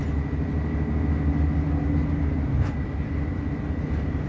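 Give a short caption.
Road and engine noise heard from inside a moving car: a steady low rumble that rises and falls a little, with a thin steady high whine over it.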